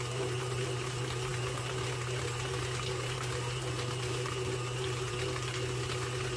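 Electric stand mixer with a whisk attachment running steadily, beating cream cheese and powdered sugar. There is a sharp click just before the end, and then the sound gets quieter.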